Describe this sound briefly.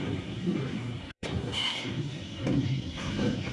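Scraping and knocking from hand work with mortar and tools on a construction site, with hissing scrapes and scattered knocks.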